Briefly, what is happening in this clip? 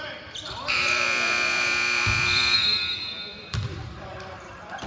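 Basketball game sounds in a gym: the ball bouncing on the hardwood and players' and spectators' voices echoing in the hall.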